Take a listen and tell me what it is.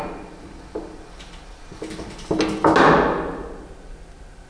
Sound effects > Objects / House appliances
Bomb shelter door locking mechanism 2
In the basement of our apartment building, there is a bomb shelter with heavy metal doors, kind of like submarine doors. This is the sound of its locking mechanism.